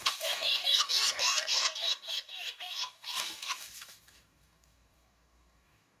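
A baby belly-laughing in rapid, high-pitched bursts, cutting off about four seconds in.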